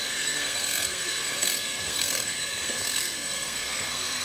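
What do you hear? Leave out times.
Red Hilti power tool running steadily with a high whine as it cuts out smouldering expansion-joint material between two buildings.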